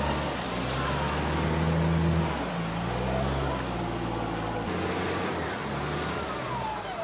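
Off-road 4x4 engine revving under load, its pitch stepping up and down as the throttle is worked.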